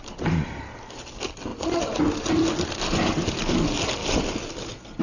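Tissue paper crinkling and rustling in irregular bursts as it is folded back inside a cardboard sneaker box, with a few light knocks from handling the box.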